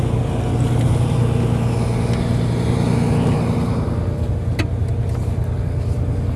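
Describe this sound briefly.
Claas Lexion 730 combine's diesel engine idling steadily, a low even hum. A few short clicks come through as boots climb the machine's ladder steps.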